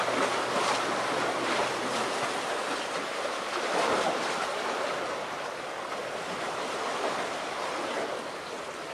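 Steady wash of sea waves with wind, swelling slightly about three and a half seconds in.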